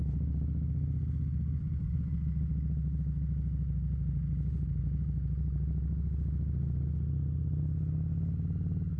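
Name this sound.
motorcycle engine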